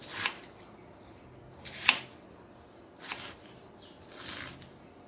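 Kitchen knife slicing through onion on a wooden cutting board: four separate cuts, the one about two seconds in the sharpest and loudest.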